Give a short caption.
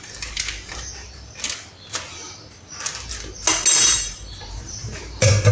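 Metal balloon whisk beating a thin batter in a glass bowl, its wires clicking against the glass.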